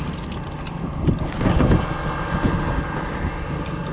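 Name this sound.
wind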